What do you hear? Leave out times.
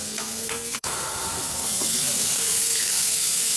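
Food sizzling in a Rational iCombi Pro combi oven: fish frying in oil on a griddle tray and chicken and kebabs roasting, a steady hiss of spitting fat and juices.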